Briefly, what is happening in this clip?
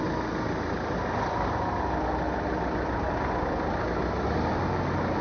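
Steady vehicle engine noise, typical of a car idling while it waits at a closed railway level crossing.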